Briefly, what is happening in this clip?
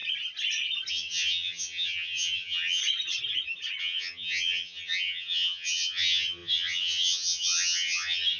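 A large flock of pet budgerigars chirping and chattering all at once, a dense, continuous twittering of many birds overlapping.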